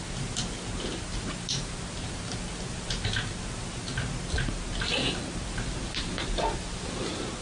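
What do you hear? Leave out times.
Plastic model kit parts being handled and pressed together, giving a scattered series of light clicks and taps.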